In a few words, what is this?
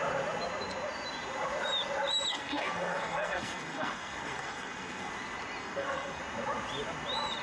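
dog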